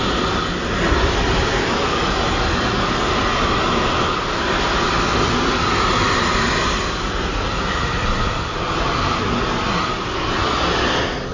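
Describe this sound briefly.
Handheld hair dryer blowing.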